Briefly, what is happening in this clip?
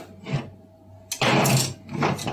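A steel saw chain and chainsaw guide bar handled by hand as the chain is threaded onto the bar: irregular metallic clicks and clinks.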